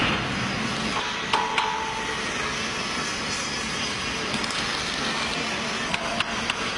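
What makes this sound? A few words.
hammer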